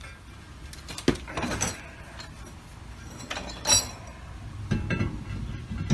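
Cast-iron brake rotor being handled and fitted over a wheel hub's studs: metal clinks and scrapes, the sharpest knock about three and a half seconds in as it meets the hub, then several lighter knocks as it is seated.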